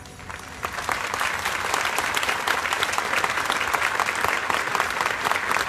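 A large crowd applauding: the clapping swells in over the first second, then holds as a dense, steady patter of many hands.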